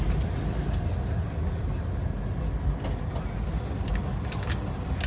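Steady low engine and road rumble inside the cabin of a moving 2014 Honda Mobilio E automatic, with a couple of light clicks near the end.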